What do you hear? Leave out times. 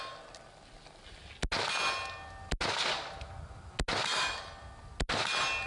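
Slow, deliberate fire from a Sig MCX Spear LT 5.56 rifle.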